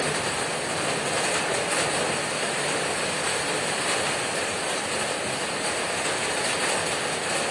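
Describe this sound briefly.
Heavy rain hammering on a corrugated tin roof: a dense, rapid patter of drops striking the metal sheets.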